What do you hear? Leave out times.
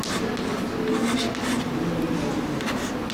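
Chalk writing on a chalkboard: a string of short taps and scratches from the chalk, over a steady background hum.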